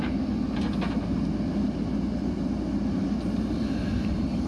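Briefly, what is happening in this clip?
JCB backhoe loader's diesel engine running steadily while it loads a tractor trolley.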